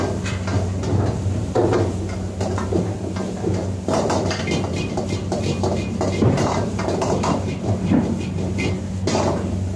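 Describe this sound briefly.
Steel ladle clanking and scraping against a wok during stir-frying, with food sizzling, over a steady low hum. The clatter is busiest in the first two-thirds and thins out later.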